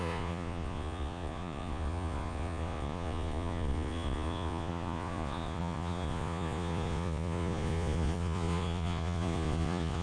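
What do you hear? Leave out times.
City road traffic: motor scooters and cars driving past close by, a continuous hum of engines and tyres.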